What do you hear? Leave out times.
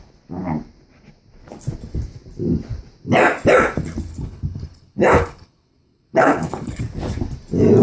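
Dog barking in repeated bursts of a few barks each, with short pauses between.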